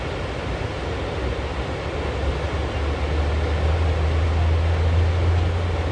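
Steady rush of flooded river rapids, with a low rumble underneath that swells about two and a half seconds in and eases near the end.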